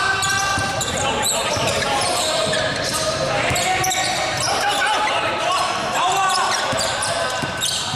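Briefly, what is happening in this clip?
Basketball game in a large echoing gym hall: players' shouts and chatter go on throughout, with a basketball bouncing on the hardwood floor as it is dribbled, in a series of sharp knocks.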